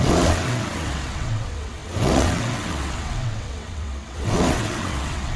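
Mercedes-Benz ML550's 5.5-litre V8 running and revved three times, about two seconds apart, each quick blip of the throttle rising and falling back to idle.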